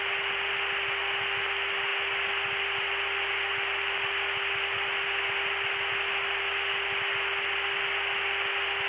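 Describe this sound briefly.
Radio static on an open channel.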